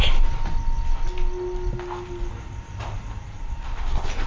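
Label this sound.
dog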